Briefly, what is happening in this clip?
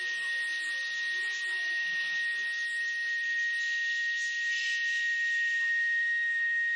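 A wind ensemble holding one high, steady note throughout.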